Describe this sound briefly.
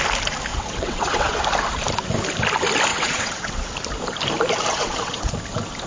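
Small choppy waves lapping and splashing against a kayak hull at water level, with wind rumbling on the microphone.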